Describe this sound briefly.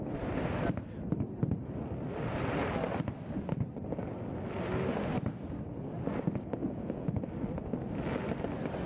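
Aerial fireworks bursting in a dense, unbroken run of sharp bangs and noisy bursts.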